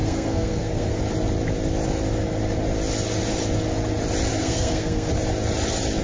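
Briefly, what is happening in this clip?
A small fishing boat's engine running at a steady, even speed.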